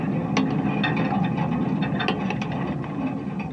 Biliakiemis, Lithuania, barbed wire, winter - barbed wire, winter
contact microphones on a barbed wire, winter, wind, snow